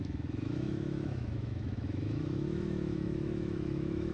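Dirt bike engine running as it is ridden up a rocky trail. Its pitch drops a little about a second in, climbs back, and then holds steady.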